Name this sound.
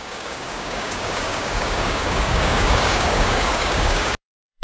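sound effects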